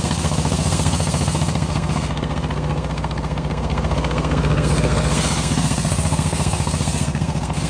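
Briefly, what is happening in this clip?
Large engine-driven circular saw ripping a log of petai wood.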